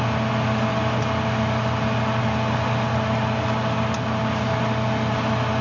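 Kitchen range-hood exhaust fan running over a gas stove: a steady machine hum with a hiss, unchanging throughout, with one faint click about four seconds in.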